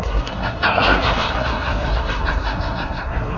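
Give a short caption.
Steady low rumble of background noise.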